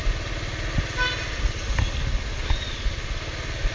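Honda Biz motorcycle being ridden, its small engine running under a low rumble of wind on the microphone. There is a short horn toot about a second in.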